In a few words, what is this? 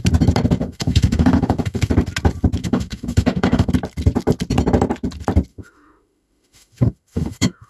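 mortar and pestle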